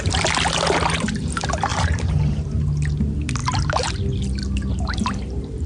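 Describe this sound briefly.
Hands splashing and sloshing in shallow water.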